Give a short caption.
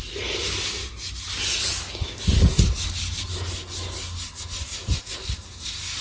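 Oil-soaked cloth rag rubbing and wiping along the painted frame tubes of a Mongoose Terrex mountain bike, working into leftover sticker glue to loosen it. The rubbing is soft and uneven.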